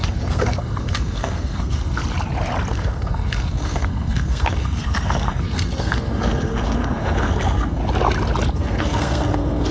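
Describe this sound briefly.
Shallow floodwater sloshing and splashing in irregular strokes as someone wades through it.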